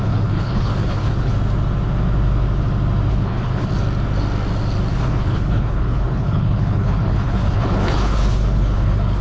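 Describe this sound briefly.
Fishing boat's onboard motor running with a steady, loud low hum.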